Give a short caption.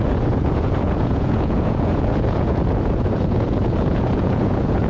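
Steady, loud wind rush buffeting the microphone, with the Porsche 718 Boxster GTS's engine and road noise mixed in underneath as the car runs at track speed.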